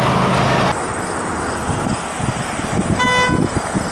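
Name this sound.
small engine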